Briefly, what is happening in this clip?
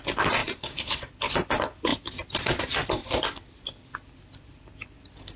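A deck of oracle cards being shuffled by hand.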